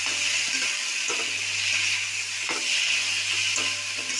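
Soaked sago pearls with tomato frying in ghee in a pan, sizzling steadily as they are stirred, with about four knocks of the stirring utensil against the pan.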